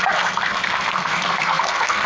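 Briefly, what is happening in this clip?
Steady trickling of running water, with a continuous babbling crackle that does not change.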